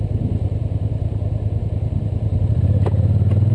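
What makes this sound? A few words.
ATV engine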